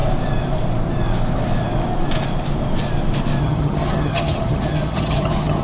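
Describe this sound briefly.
Insect chorus: a steady, high-pitched trill that does not let up.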